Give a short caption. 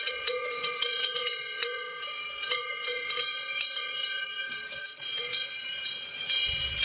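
Cowbell on a grazing cow's neck strap clanking irregularly, many rapid strikes ringing on top of one another.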